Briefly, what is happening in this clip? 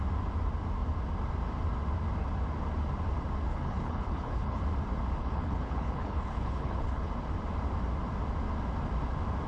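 Steady cockpit noise of an Airbus A340-600 taxiing: an even low rumble with a faint steady hum above it.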